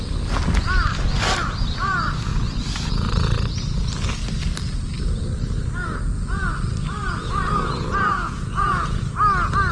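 Stray cat purring loudly while being stroked, a steady low rumble close to the microphone. Birds call over it in quick series of short calls, most thickly in the second half.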